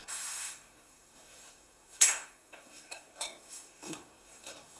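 Small porcelain coffee cups and saucers clinking on a metal serving tray: one sharp clink about two seconds in, then several lighter ones.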